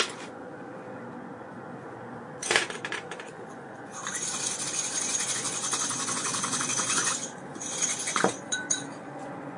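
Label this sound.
fishing reel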